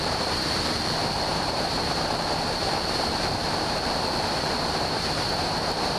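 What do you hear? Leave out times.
Husky A-1C light aircraft in cruise: steady engine and propeller drone mixed with wind rushing over the microphone, with a thin high whistle throughout.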